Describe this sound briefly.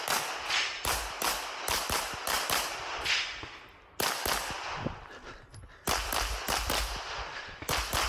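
Rapid gunfire fired by the shooter at close range.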